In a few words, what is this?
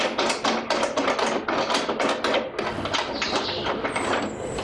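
clicking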